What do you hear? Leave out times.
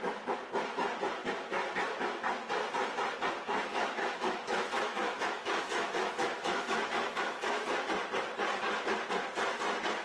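LMS Black Five 4-6-0 steam locomotive working hard with a train, its two-cylinder exhaust beating out a quick, even chuff with a hiss of steam.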